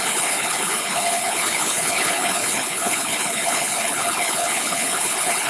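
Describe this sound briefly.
Sawmill saw running steadily while it cuts bengkirai hardwood into boards and beams: an even mechanical drone with a constant whine.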